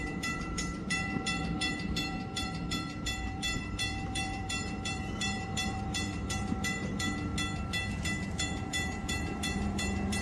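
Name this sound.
crossing bell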